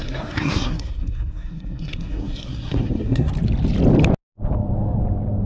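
Water sloshing and wind rumbling on the microphone of a camera out in the surf. There is a brief gap of silence about four seconds in, and after it a low steady hum sits under the water noise.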